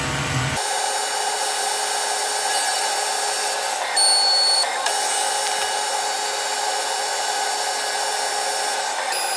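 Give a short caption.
CNC-converted PM-25MV benchtop mill cutting aluminium with an end mill: a steady spindle and cutting whine over several fixed motor tones.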